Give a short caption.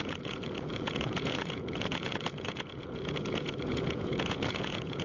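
Steady wind rushing over the microphone, with tyre and road noise from a bicycle on a fast descent, broken by a few sharp ticks.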